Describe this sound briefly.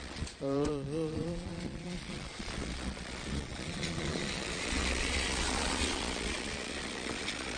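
Traffic on a rain-wet road.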